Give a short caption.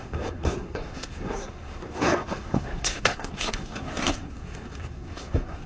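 Irregular light clicks, taps and rustles of hand tools and parts being handled on a dirt bike's engine.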